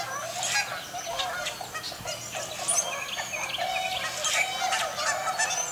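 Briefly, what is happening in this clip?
A large flock of waterfowl, tundra swans and Canada geese, calling without a break: many overlapping honks and hoots blending into one steady chorus, with sharper chirps and squeaks of smaller birds over it.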